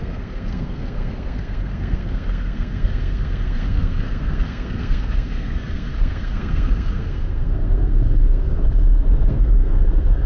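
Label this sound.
car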